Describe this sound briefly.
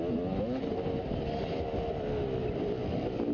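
1989 Honda CR250R's 250 cc two-stroke single-cylinder engine running hard on a motocross track, its pitch rising and falling again and again as the rider opens and closes the throttle and shifts gears. It is loud and muffled, heard through the rider's helmet-mounted camera.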